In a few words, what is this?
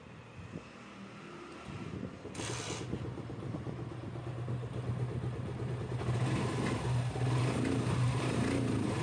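motorcycle engine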